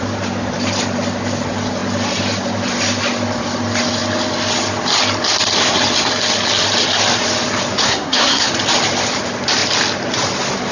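A steady low hum under the crinkle and rustle of plastic snack packets being handled on a shop counter, with a louder cluster of crinkling about five and a half seconds in.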